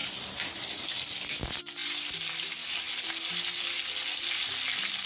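Water lily stems skewered on toothpicks frying in hot mustard oil in an aluminium kadai, a steady sizzle that starts as they go in. A brief sharp noise about one and a half seconds in.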